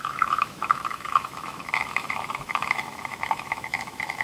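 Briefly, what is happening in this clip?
Espresso machine pulling a shot through a bottomless portafilter, the espresso sputtering and pouring into a cup.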